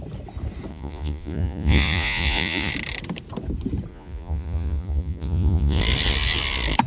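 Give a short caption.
Rowboat being rowed across the water.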